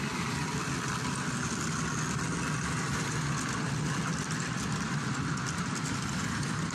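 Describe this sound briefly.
OO gauge model container train running along the layout track.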